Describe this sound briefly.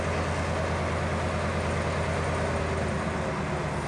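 Diesel-electric locomotive running as it slowly hauls tank wagons, its engine note steady and deep.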